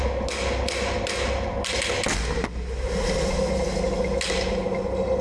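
Battle tank engine droning steadily under a run of sharp cracks and metallic knocks, with a cluster of heavier blasts about two seconds in. The engine drone grows stronger and steadier after the blasts.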